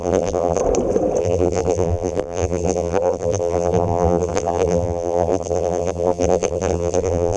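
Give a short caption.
Underwater ambience on a coral reef: a steady watery rush with a constant hum, scattered with many small clicks and crackles and an occasional low bump.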